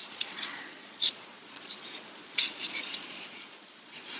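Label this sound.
yarn needle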